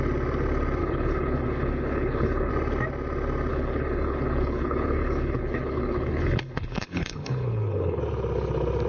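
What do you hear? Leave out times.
Off-road motorcycle engine running as the bike rides a rutted dirt track, its revs rising and falling.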